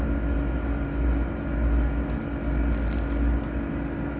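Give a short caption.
Steady low mechanical hum throughout.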